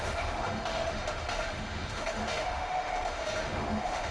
Railway wagon WC (toilet) interior